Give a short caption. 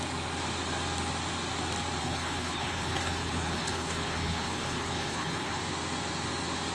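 Kubota U50 mini excavator's diesel engine running steadily.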